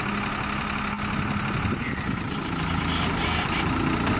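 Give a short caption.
The Caterpillar 3116 inline-six diesel of a 1992 GMC TopKick feed truck runs steadily while working the truck's unloading auger.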